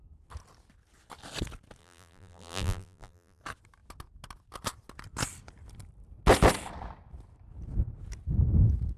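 AR-15-style carbine being reloaded by hand: a string of sharp metallic clicks and clacks as magazines are pulled from nylon pouches, swapped and seated, with scraping of the nylon pouches and gear. The loudest clack comes about two-thirds of the way through, and wind buffets the microphone near the end.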